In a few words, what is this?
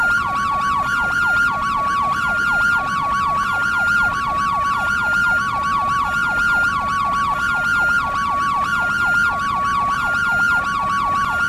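ambulance siren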